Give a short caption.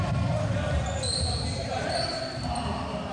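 A basketball being dribbled and bounced on a wooden sports-hall floor during play, echoing in the large hall, with players calling out.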